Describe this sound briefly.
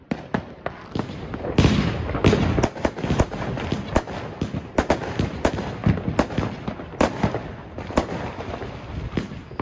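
Argento Walküre 131-shot compound firework cake firing.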